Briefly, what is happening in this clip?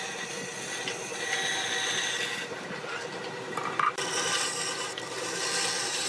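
Band saw cutting a curved line through a wooden board: the blade hisses through the wood over the saw's steady motor hum.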